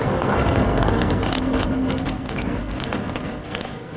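Wet lake mud being worked by hand around a lotus root: scattered soft clicks and crackles, one sharper click about one and a half seconds in.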